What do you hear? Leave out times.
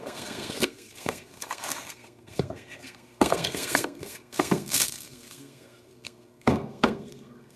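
Plastic shrink wrap being torn and crinkled off sealed trading-card boxes, in irregular bursts of crackling, with a few sharp clicks from handling.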